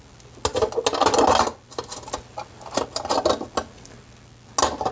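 A metal ceiling light fixture being handled up against the ceiling and onto its mounting screws: irregular clicks, light knocks and scraping of the metal pan. There is a busy cluster about a second in and another sharp one near the end.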